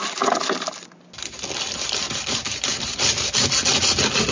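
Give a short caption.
Close crinkling and scraping handling noise, in irregular stretches.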